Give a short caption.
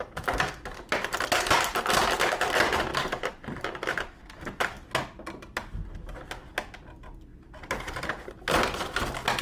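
Plastic action-figure packaging being handled and pulled apart to free the figure.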